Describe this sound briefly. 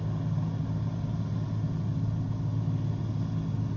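Gleaner combine running steadily while unloading through its auger, a low even engine hum.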